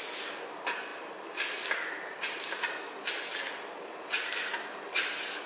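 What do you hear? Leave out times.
Kitchen knife slicing red chilies into strips on a plastic cutting board.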